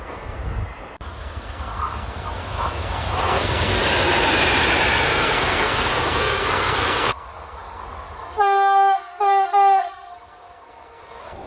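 Wind buffeting the microphone, then a train passing with a rushing noise that swells and cuts off. A train horn then sounds three times, one longer blast and two short ones, the loudest sound here.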